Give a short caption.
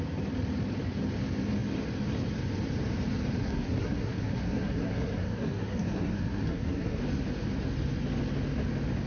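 Pick-up dump truck's engine running steadily while driving, with road noise, heard from inside the cab.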